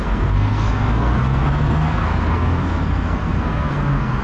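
Street traffic with a motor vehicle's engine running close by, its pitch rising a little in the first two seconds and dying away near the end.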